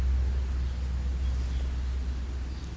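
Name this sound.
engine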